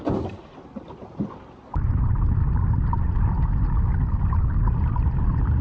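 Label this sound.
underwater water noise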